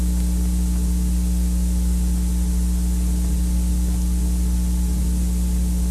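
Steady electrical mains hum with an even hiss underneath and no other sound: the noise floor of a film shot without sound.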